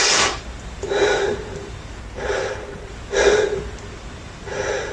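A man breathing hard into a close microphone, five faint breaths about a second apart, the first the loudest.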